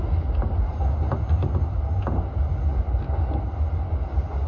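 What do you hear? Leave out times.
E231-series electric commuter train heard from inside the driver's cab as it pulls away and gathers speed: a steady low rumble of the running gear that grows louder over the stretch, with a few sharp rail clicks.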